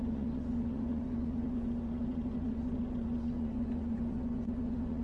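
Steady low hum inside a car cabin, one constant droning tone over a low rumble, unchanging throughout.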